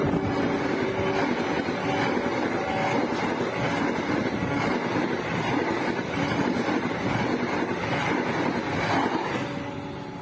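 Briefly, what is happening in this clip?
A KAI diesel locomotive and its passenger coaches pass close at speed.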